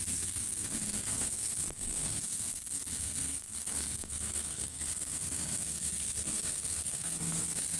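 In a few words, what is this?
frying onions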